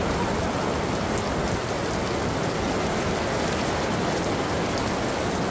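Heavy downpour: a steady hiss of rain falling on surfaces, with faint ticks of single drops.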